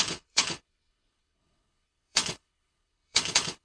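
Computer keyboard typing in short spurts: a quick run of keystrokes at the start, a single key press about two and a half seconds in, and another quick run near the end.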